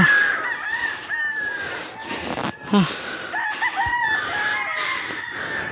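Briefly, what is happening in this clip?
Roosters crowing.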